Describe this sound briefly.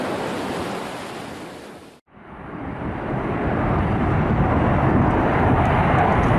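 Jet roar of an F-35B Lightning II's single F135 turbofan engine.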